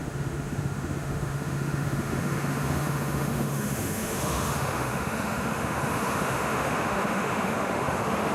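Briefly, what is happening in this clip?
Road traffic.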